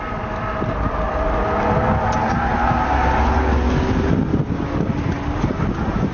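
BMW E36 M3's straight-six engine heard from inside the cabin under hard driving: the engine note climbs and grows louder, then drops away about four seconds in, over road and wind noise.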